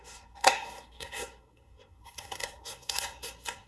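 Scissors cutting through cardboard in a string of separate snips, the sharpest a little under a second in.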